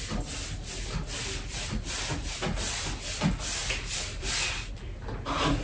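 Paint sponge rubbed back and forth over a wooden hutch, faint quick strokes about three a second, with a short pause near the end: a coat of paint being worked onto the wood.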